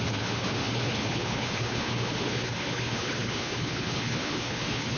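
Haas GR510 CNC gantry router drilling 316L stainless steel with a cobalt drill at 600 rpm under flood coolant: a steady hiss of coolant spraying and running over the part, with a low steady machine hum beneath it.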